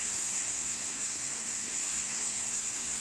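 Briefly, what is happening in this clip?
Fountain jets spraying water high into the air and falling back onto a river: a steady, even hiss of spray.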